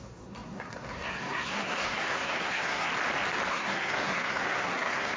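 Arena audience applauding: the clapping starts about half a second in, builds quickly and then holds steady, greeting the horse and rider at the end of the dressage test.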